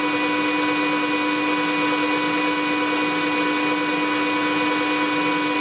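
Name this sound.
lathe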